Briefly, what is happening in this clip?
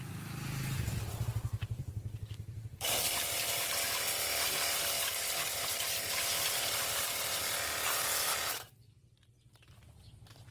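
Battery-powered portable pressure washer blasting a jet of water onto a motor scooter's engine and rear wheel.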